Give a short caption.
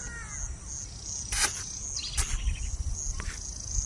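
Insects trilling in a steady pulsing rhythm.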